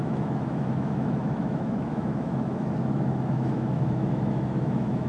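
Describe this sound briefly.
Steady road and engine noise of a car driving, heard from inside the cabin.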